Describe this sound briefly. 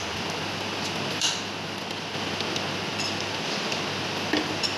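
Metal hand tools clicking and clinking against the terminals and metal parts of a circuit breaker's auxiliary switch wiring: three sharp clicks.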